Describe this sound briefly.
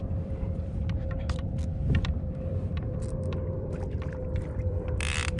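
Gear on a fishing kayak clicking and creaking, over a faint steady whine.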